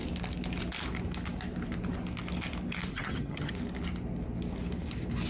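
Foil trading-card booster pack wrapper crinkling as it is handled and torn open by hand, a rapid string of sharp crackles that thins out about four seconds in.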